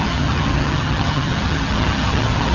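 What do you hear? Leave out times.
City road traffic: a steady rush of passing vehicles.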